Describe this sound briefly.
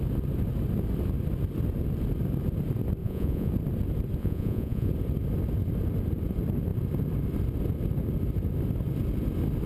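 Motorcycle engine running at road speed with wind rushing over a windshield-mounted camera: a loud, steady low rumble.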